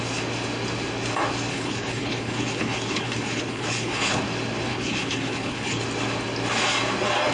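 A utensil brushing olive oil around a metal baking pan: soft scrapes and dabs, loudest near the end, with one sharp knock about a second in, over a steady low hum.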